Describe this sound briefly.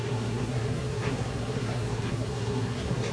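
Silicone spatula spreading a thick creamy mixture in a glass baking dish, with scattered small irregular clicks as it scrapes and taps the glass.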